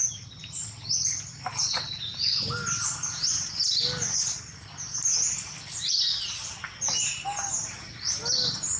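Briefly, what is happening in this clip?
Many short, high chirps and calls from several birds, scattered and overlapping.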